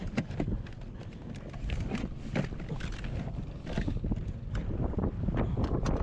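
Wind buffeting the microphone with a constant heavy rumble, with irregular short knocks scattered throughout.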